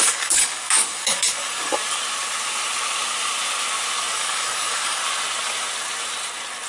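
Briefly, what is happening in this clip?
Shiitake, oyster and wood ear mushrooms sizzling hard in hot oil in a wok.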